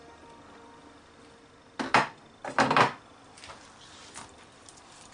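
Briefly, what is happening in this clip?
A ceramic plate clattering as it is moved and set down on a wooden cutting board.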